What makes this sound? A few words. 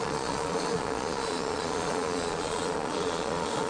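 airbrush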